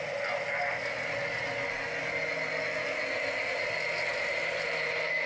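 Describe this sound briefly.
Lionel John Deere battery-powered toy train running on plastic track: its small electric motor and gears whir steadily as the wheels roll.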